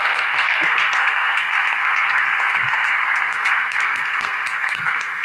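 Audience applauding steadily, the clapping tapering off near the end.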